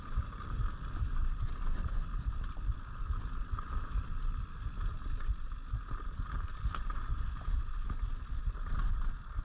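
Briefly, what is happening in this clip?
Mountain bike rolling down a dirt singletrack: wind buffeting the bike-mounted camera's microphone and tyres on the trail make a steady low rumble, over a constant high buzz. Short rattles and clicks from the bike come a few times over bumps.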